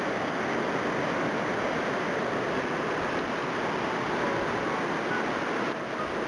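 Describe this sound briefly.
Whitewater river rapids rushing steadily, an even noise of churning water.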